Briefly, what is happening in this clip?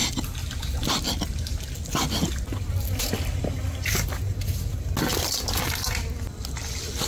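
A fly buzzing, with scattered light clicks and knocks of food handling throughout.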